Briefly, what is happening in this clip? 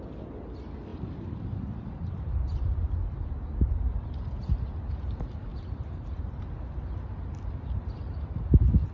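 Light taps of a brush against an open cherimoya flower and a small plastic container, knocking the pollen down into it, over a steady low rumble. There are a few faint clicks.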